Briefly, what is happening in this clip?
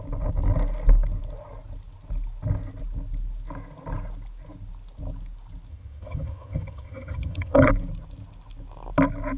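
Muffled underwater sound heard through a diving camera's housing: water movement and gurgling with scattered sharp knocks and clicks.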